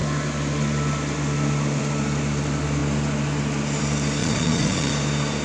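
A steady low mechanical hum, as from a running motor, with an even hiss above it.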